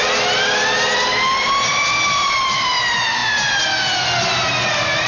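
Arena goal siren wailing, its pitch rising for about two seconds, falling slowly for about three, then rising again near the end, over a cheering, clapping hockey crowd.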